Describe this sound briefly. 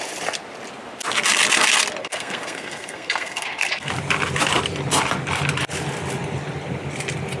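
Metal camping pot and lid being handled on a wood stove.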